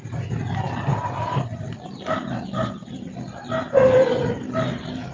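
A few short animal calls, the strongest about four seconds in, over a steady low rumble.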